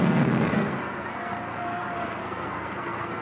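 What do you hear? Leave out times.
Cabin noise of a Cessna 172 landing: the engine running at low power under a steady rush of air, with a steady high horn tone sounding on and off, typical of the stall warning horn in the flare. Three louder rushes cut in briefly.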